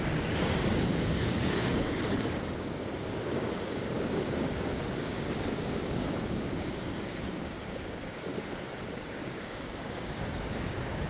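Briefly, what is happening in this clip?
Sea surf washing against rocky shore with wind on the microphone: a steady rush of noise that swells and eases with the waves.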